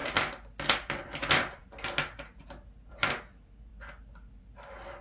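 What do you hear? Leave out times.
Plastic ballpoint pens handled and shuffled on a table, clicking and clattering against each other and the tabletop in irregular bursts, with two busier stretches of clatter.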